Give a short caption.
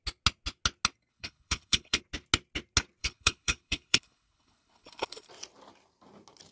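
Hand hammer striking repeatedly at the base of a concrete column's wooden formwork.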